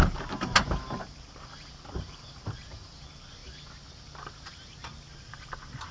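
Honda Legend's V6 exhaust idling low at the tailpipe. About half a second in, a burst of loud knocks and rattles stands out over it.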